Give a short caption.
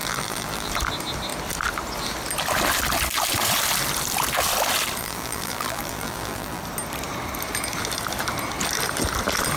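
Hooked trout splashing and thrashing at the surface while being reeled in toward the bank, in irregular bursts over a faint steady background with scattered small clicks.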